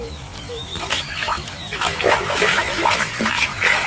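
A hooked fish thrashing at the surface of shallow canal water: irregular splashing that starts about a second in and grows busier.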